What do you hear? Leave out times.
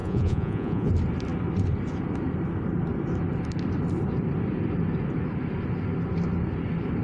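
Steady low road and engine noise heard inside a car's cabin while it drives along a highway.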